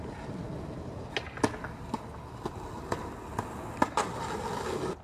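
Skateboard rolling on a concrete sidewalk, ridden in a switch manual: a steady rolling noise from the wheels, with a series of sharp clicks and knocks. The rolling stops suddenly near the end.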